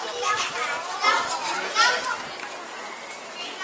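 Background voices of visitors, children among them, talking and calling out, mostly in the first couple of seconds, with no clear words.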